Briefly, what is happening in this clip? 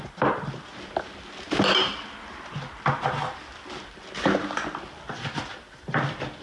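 Household dishes, pots and other hard metal and glass items clattering and clinking as they are handled and tossed about, in irregular knocks.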